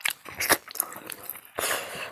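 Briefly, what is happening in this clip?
A person chewing and biting a mouthful of rice and pork-trotter pickle close to the microphone, with irregular crunches, wet mouth clicks and smacks.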